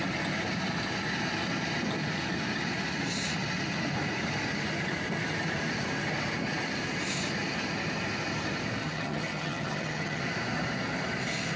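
1893 South African Railways Class 6 steam locomotive moving slowly, with a steady hiss of steam and a brief sharper hiss about every four seconds.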